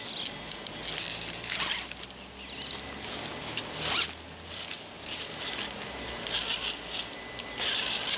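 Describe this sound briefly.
The electric motor and geared drivetrain of a 1/10-scale RC rock crawler whine as it creeps over rocks, the whine shifting in pitch. Tyres scrabble on stone, and there are several sharp knocks as the truck climbs.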